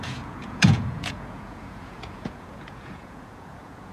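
Caravan handbrake lever on an AL-KO hitch being pulled on: a few mechanical clicks, the loudest a sharp clunk about a second in.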